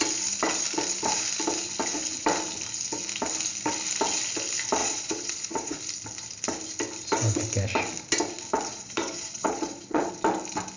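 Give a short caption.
Cashew pieces sizzling in hot ghee in a stainless steel pan, stirred with a utensil that clicks and scrapes against the metal again and again.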